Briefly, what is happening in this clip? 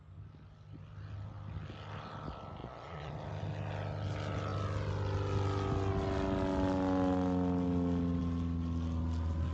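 Single-engine propeller airplane flying low overhead. Its engine drone grows louder, peaks, and drops in pitch as it passes.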